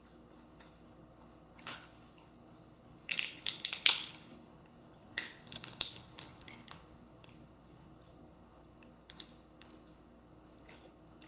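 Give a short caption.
Boiled crawfish being eaten: shells cracked and peeled apart by hand and the meat chewed.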